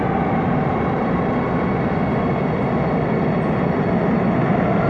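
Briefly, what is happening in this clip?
Madrid Metro train running along the platform: a steady loud rumble with a whine that slowly falls in pitch, as the train slows.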